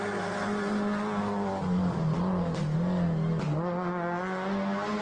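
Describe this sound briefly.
Hill-climb race car engine at full throttle, its pitch climbing and dropping back at each gear change as it accelerates uphill.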